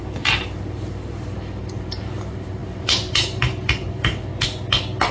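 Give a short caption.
Sauce bottles handled over a ceramic bowl.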